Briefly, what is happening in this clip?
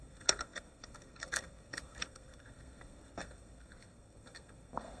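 Hard plastic model-kit parts clicking and tapping as small pieces are handled and pressed into a clear plastic cylinder head. An irregular scatter of sharp clicks.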